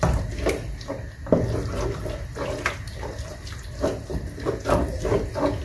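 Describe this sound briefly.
Wooden spatula stirring raw beef mince through hot masala and oil in a metal pot: irregular wet scrapes and slaps against the pot, over a low frying sizzle as the mince starts to cook.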